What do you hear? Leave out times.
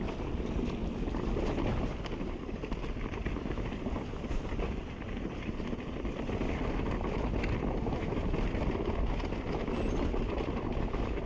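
Ride noise from an electric mountain bike on a rough, rocky trail: tyres rolling and the bike clattering over stones, with a steady run of small knocks and rattles.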